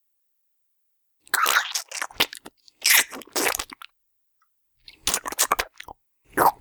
Sound effects > Natural elements and explosions
Squishes for Mud, Fruit, and Blood
Squishing noises made by my own horrible mouth. Useful for mud, fruit, goo, ooze, and all manner of disgusting substances.
swamp, muck, wet, gore, squirting, squishy, disgusting, blood, goo, squirt, ooze, squirming, squirm, vile, squishing, squish, gross, yuck, fruit, yucky, mud